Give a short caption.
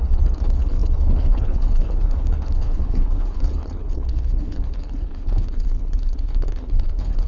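Car driving, heard from a dashcam inside the cabin: a steady low rumble of engine and road noise.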